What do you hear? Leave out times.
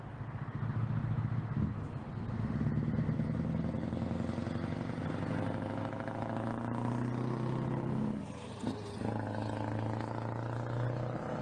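Scania V8 trucks with open exhaust pipes driving past.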